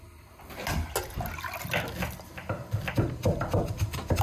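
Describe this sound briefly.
Liquid, oil among it, poured and dripping into a steel mixing bowl, with a quick run of sharp clicks, knocks and plops from a wooden spoon and glass jug as dough is mixed.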